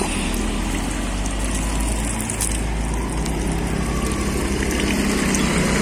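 Thin stream of spring water trickling from a wall spout and splashing into cupped hands, steady throughout.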